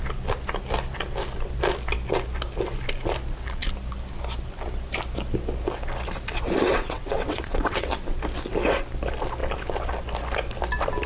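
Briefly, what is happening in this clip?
Close-miked chewing of abalone mulhoe with noodles: a steady run of small wet clicks and crunches from the firm, chewy raw abalone.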